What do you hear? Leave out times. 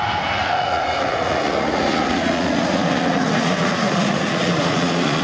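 Boeing 737-700's CFM56-7B jet engines at takeoff thrust as the airliner lifts off and climbs past.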